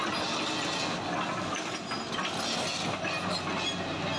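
Hitachi ZX210 hydraulic excavator travelling on its steel crawler tracks: the track chains clank and rattle steadily over the running diesel engine.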